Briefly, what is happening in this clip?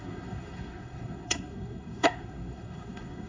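Four short, sharp clicks over a low steady hum.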